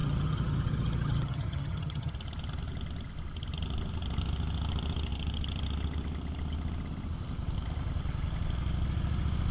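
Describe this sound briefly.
Harley-Davidson motorcycle engine running at cruising speed, heard from the rider's seat with wind rushing past.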